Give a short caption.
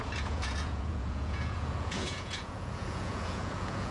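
Vehicle driving.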